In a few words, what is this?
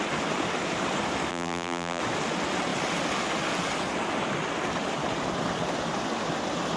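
rushing noise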